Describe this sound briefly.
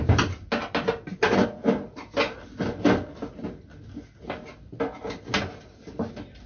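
The casing panel of a Rinnai gas fan heater being worked loose by hand: a string of clicks, knocks and rattles.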